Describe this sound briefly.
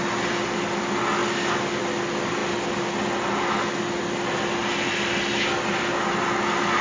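Steel-shot blast cabinet nozzle blasting a cast waffle iron, a loud steady hiss of air and shot with a steady hum underneath.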